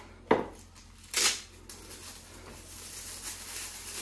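Objects being handled: a sharp knock about half a second in, a louder short scrape about a second later, then soft steady rustling.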